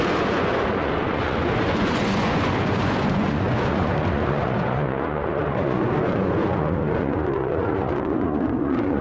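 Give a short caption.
Eurofighter Typhoon FGR4's twin Eurojet EJ200 turbofans running with afterburners lit: a loud, continuous jet roar that swells and eases a little as the fighter manoeuvres overhead.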